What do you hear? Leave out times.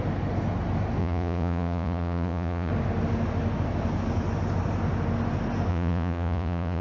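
Low, steady drone of a riverboat's diesel engine under way.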